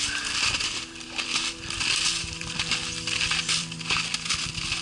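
Footsteps crunching through shallow snow and dry twigs, a quick irregular run of crisp crunches, with one sharper snap near the start.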